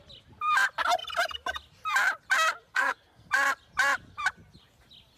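Domestic turkey gobbling: a run of loud, rattling gobbles that starts about half a second in and lasts some three and a half seconds.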